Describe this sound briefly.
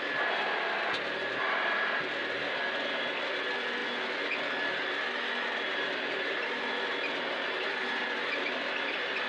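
Hoover Junior U1104 upright vacuum cleaner running on carpet, its motor giving a steady whine. It sounds a bit different from the other one, which the owner puts down to a worn drive belt.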